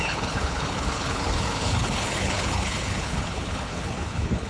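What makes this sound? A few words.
truck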